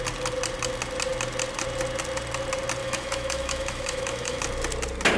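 Old film projector running: a steady hum under rapid, even mechanical clicking. A short, very loud burst of noise cuts in about five seconds in.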